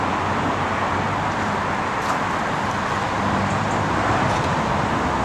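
Steady outdoor background noise with a low hum, like a distant traffic hum, with a brief low thump near the end.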